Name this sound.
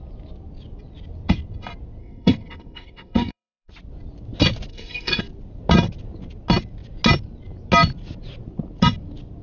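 digging tool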